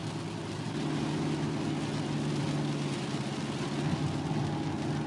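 Heavy rain hitting the car's windshield and body, heard from inside the moving car, over a steady engine and road hum that grows louder about half a second in.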